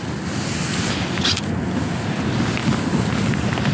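Wind buffeting the microphone with a steady low rumble. A brief swish comes about one and a half seconds in as a baitcasting rod is cast from the kayak.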